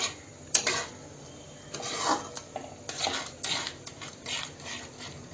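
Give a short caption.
Slotted metal spatula scraping and clinking against an aluminium pan while stirring grated coconut into thickened milk.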